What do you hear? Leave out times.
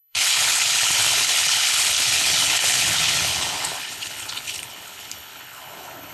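Food sizzling in hot fat in a pan on the stove.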